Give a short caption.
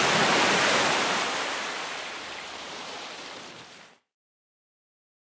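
Sea waves breaking on a shore.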